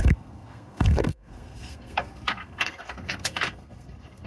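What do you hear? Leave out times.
Plastic engine undertray of a VW Beetle being handled and bolted back on.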